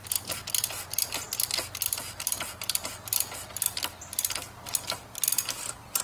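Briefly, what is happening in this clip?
Ratchet socket wrench clicking in quick, uneven strokes as it tightens the plastic oil filter housing cap down on top of the engine.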